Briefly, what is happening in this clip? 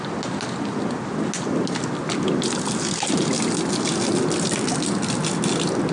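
Liquid being poured out of a small bottle, dripping and spattering. A few separate light ticks come first.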